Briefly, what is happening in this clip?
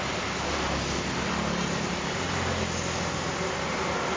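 Steady highway traffic passing close by: the engines of auto-rickshaws, motorcycles, cars and a tanker lorry rise and fade as each goes past.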